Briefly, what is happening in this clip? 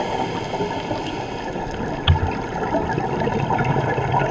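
Muffled underwater sound recorded through a camera housing: a scuba diver's breathing through the regulator.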